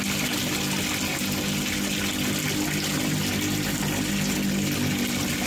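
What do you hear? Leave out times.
Water pouring and splashing steadily into a koi pond, a constant rush of falling water with a faint steady hum underneath.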